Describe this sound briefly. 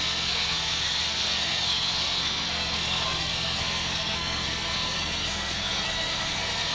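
Band sawmill running, its blade cutting a joar (Siamese cassia) log as it is fed through, over the steady drone of the mill's motor.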